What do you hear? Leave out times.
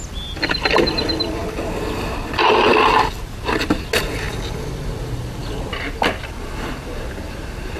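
Skateboard in a dry concrete fountain bowl: a string of sharp clacks and knocks as the board is popped, lands and strikes the concrete.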